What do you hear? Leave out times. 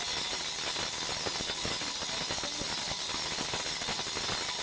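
DBL 3000 on-car brake disc lathe spinning a brake disc on the car's hub, its cutting tip machining the disc face: a steady, loud mechanical running noise with a dense, rapid scraping chatter.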